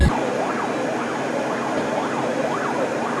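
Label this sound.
siren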